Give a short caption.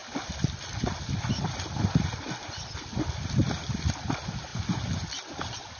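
Water splashing from a swimmer's arm and leg strokes in a farm pond.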